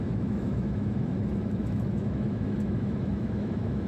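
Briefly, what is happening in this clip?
Steady cabin noise of a jet airliner in cruise: the rush of airflow and the turbofan engines, with a steady low hum.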